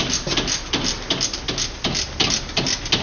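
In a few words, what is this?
ratchet wrench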